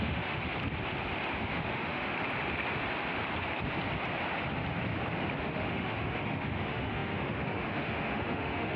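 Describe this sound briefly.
Steady loud rushing of wind on the microphone over moving sea water, unbroken and without distinct events.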